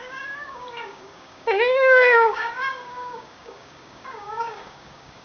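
Domestic cats chirping at birds outside: a run of short, pitched calls that rise and fall, the loudest about one and a half seconds in and a shorter one near the end. This is the excited chirping cats make at prey they can see but not reach.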